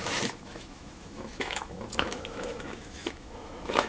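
Rustling and crinkling of the baking paper under a sheet of ready-rolled puff pastry as it is picked up and handled: a soft swish at the start, then a few short crackles, the loudest near the end.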